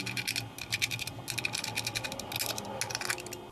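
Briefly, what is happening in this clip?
Corner screws of a guitar pedal's back plate being turned with a small metal hand tool against the plastic enclosure.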